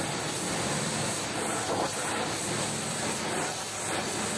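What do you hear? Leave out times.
Pressure-washer jet spraying water onto a truck trailer's rear doors and bumper.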